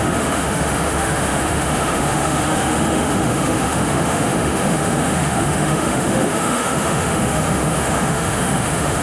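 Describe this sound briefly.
Engine of a rubber-tracked rice transporter running steadily as the crawler creeps down the bank.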